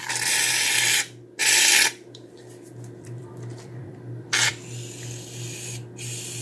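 Aerosol shaving cream can spraying foam into a bowl of glue, hissing in bursts: two long sprays in the first two seconds, then a short one and a fainter one near the end.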